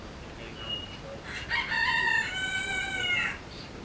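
A rooster crowing once: a single call of about two seconds, starting about one and a half seconds in, that steps down in pitch partway through.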